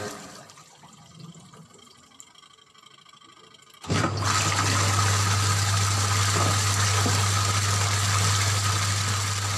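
Aqua washing machine's wash motor starting abruptly about three and a half seconds in, after a quiet pause, and running steadily with a low hum while the pulsator churns water in the tub: the motor, which would not turn before the repair, now spins under load.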